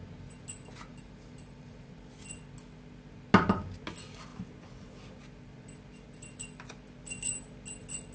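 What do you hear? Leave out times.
Wooden spatula turning cooked rice in an aluminium pot.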